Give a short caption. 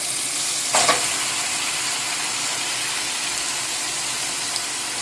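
A pan of sucuk frying, a steady sizzle.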